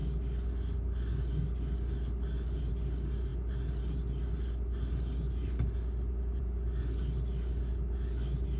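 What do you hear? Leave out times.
A 1095 carbon-steel pocketknife blade (GEC TC Ancient Barlow) being stroked across a Shapton Glass whetstone.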